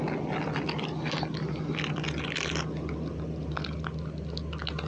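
A person chewing a biscuit, with small irregular crunches.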